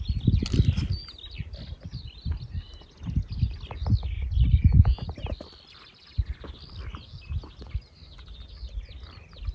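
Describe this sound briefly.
Several small birds chirping and singing, with irregular low rumbles beneath.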